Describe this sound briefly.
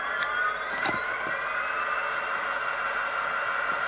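Diesel prime-mover sound from the Tsunami EMD 710 sound decoder in a Kato SD90MAC model locomotive, heard through the model's small speaker.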